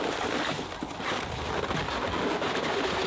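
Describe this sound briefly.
Cardboard shipping box and styrofoam packing being handled: a dense run of small scrapes, rustles and crackles as the box is worked off the foam-packed pump.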